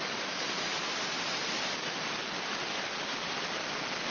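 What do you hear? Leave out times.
CNC plasma cutter torch cutting sheet metal: a loud, steady rushing hiss from the arc and its air jet, running without a break.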